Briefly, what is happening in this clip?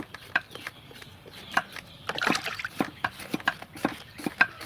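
Large cleaver chopping lemongrass on a thick wooden chopping block.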